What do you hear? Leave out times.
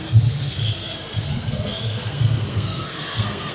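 Caged canaries chirping and twittering in scattered short calls, over irregular low thumps and a faint murmur of voices.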